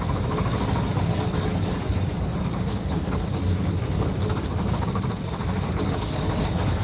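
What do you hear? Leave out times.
Small engine of a monorail car running steadily with a low rumble as the car travels along a steep, winding track.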